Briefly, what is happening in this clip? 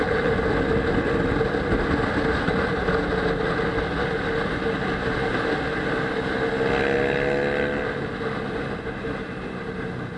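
Kawasaki ER-6n parallel-twin engine running at steady revs under wind rush while riding.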